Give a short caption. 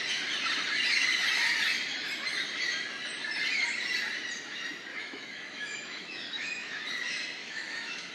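Dense chorus of many rainforest birds calling over one another, full of squawks and squeals.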